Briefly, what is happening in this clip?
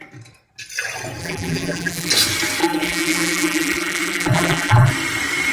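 Water in a toilet tank.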